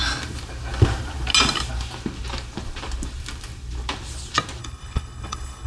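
Light clinks and taps of cutlery and dishes at a dinner table, a handful of scattered strikes, the loudest a little under one and a half seconds in.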